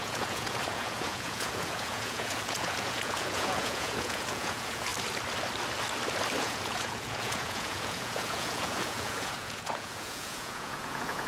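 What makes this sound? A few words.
ocean waves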